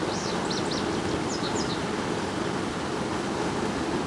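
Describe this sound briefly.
Steady rush of water pouring through a spillway.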